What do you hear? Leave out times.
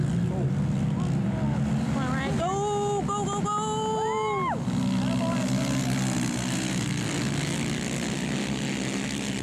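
Several racing quad ATV engines running and revving together as the pack laps the ice track, with spectators' voices calling out over them at times.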